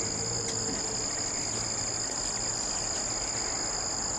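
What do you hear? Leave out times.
Insect chorus trilling steadily at two high pitches.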